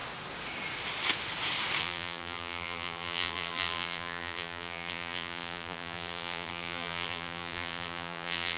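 Dry fallen leaves crackling and rustling underfoot, as scattered short crunches over a faint steady hiss.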